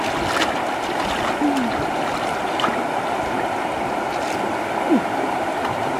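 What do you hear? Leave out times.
Steady rush of river water, with a few short gurgles.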